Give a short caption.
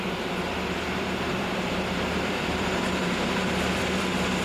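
Freight train of open box wagons hauled by a locomotive passing along the tracks.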